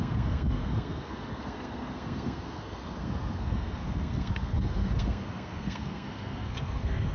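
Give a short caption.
Wind buffeting the phone's microphone outdoors: a low, gusty rumble that swells and fades, with a few faint ticks.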